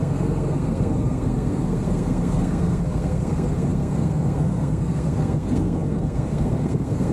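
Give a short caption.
A motor vehicle's engine running steadily, with an even low hum and road or wind noise throughout.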